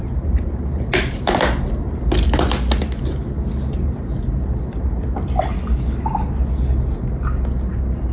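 Crinkles and clicks of a thin plastic water bottle being grabbed and handled: a short crackling cluster about a second in and another around two and a half seconds, then only faint small handling sounds.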